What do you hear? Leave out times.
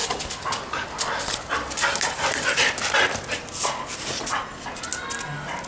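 English pointers moving about on a concrete floor: scattered light clicks and scuffs of claws and paws.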